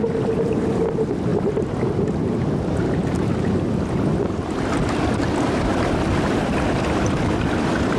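Wind buffeting the microphone over water rushing along a sailing kayak's hull, a steady rushing noise that turns hissier about halfway through.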